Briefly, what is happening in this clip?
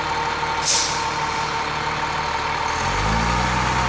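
A fire engine's diesel engine idles while a siren-like tone winds slowly down.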